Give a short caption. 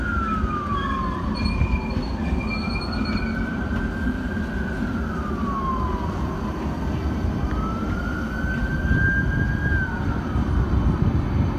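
A double-deck CityElefant electric train running past on the station tracks, with a steady low rumble of wheels and running gear.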